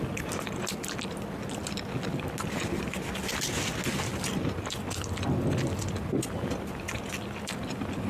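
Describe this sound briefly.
Close-miked chewing of boiled eggs coated in masala, with frequent sharp mouth clicks and smacks.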